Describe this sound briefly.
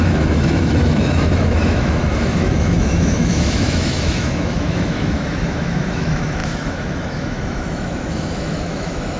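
Diesel-hauled passenger train passing through the station.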